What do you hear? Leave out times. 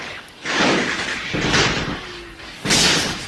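Gunfire.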